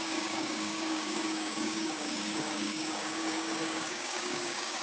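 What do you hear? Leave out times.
Electric hand planer running across a wooden tabletop with a wavering whine.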